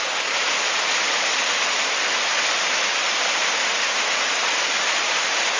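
Steady rushing of a waterfall, water falling from a height into a rocky pool.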